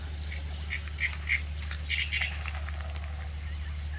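A duck quacking faintly: four short calls about a second in, then a quicker cluster a little after two seconds, over a steady low hum.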